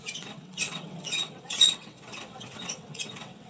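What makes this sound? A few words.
hammer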